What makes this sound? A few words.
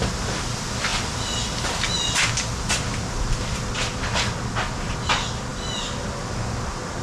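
tools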